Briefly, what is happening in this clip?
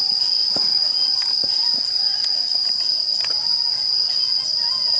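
Crickets chirring in one steady high-pitched note.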